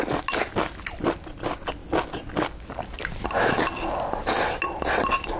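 Close-up eating sounds: crunching and chewing of a mouthful of stir-fried vegetables and rice, with irregular sharp clicks of chopsticks against a ceramic bowl, some of them ringing briefly.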